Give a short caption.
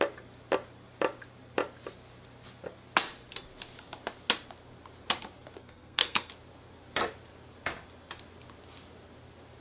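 Metal bench scraper and spatula clicking and tapping on a granite slab while melted chocolate is spread and scraped back together for tempering. Irregular sharp clicks, some in quick runs, over a steady low hum.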